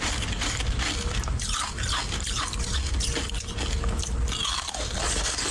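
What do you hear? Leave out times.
Carbonated ice being bitten and chewed close to the microphone: rapid crackling and crunching as the frosty ice breaks in the mouth.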